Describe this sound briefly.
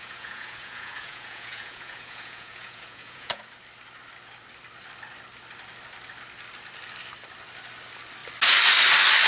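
HO-scale model train running on its track.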